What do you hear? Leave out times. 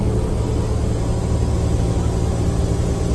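Orion VII city bus engine accelerating.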